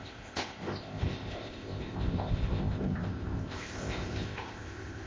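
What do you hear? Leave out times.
The double sliding doors of an Iyo Railway 3000 series electric train close with a knock and a running slide.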